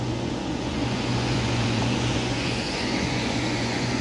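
Steady low mechanical hum of background machinery, holding an even level throughout.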